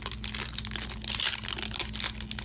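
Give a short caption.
An Upper Deck MVP hockey card pack's wrapper being torn open and crinkled by hand.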